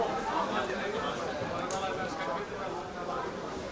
airport, dubai - languages
in-between times